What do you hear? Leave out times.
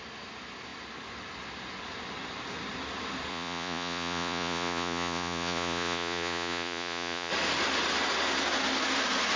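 Swedish Y1 diesel railcar departing and passing close by.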